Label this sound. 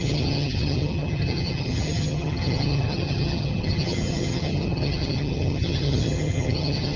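insects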